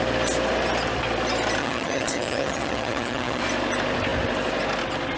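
Iveco Daily 4x4 camper van driving: steady engine and road noise with a low hum, a steady mid-pitched whine and light scattered rattles. It cuts off abruptly near the end.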